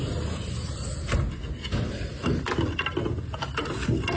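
Sliding glass patio door pushed shut, with a brief high squeal and a loud thud about a second in, followed by several lighter knocks and clicks as it is locked and a wooden security bar is laid in its track.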